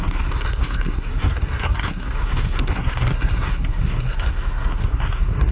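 Polaris RZR XP4 1000 side-by-side under way on a rocky trail: a steady low engine rumble with wind buffeting the microphone and frequent knocks and rattles from the rough ground.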